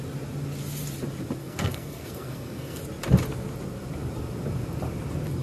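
Steady low engine and road hum heard from inside a moving car's cabin, with a faint click a little under two seconds in and one sharp knock about halfway through.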